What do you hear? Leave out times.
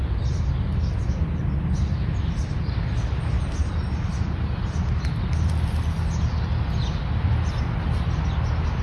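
Outdoor ambience: a steady low rumble with a faint haze of background noise, and scattered short, faint bird chirps.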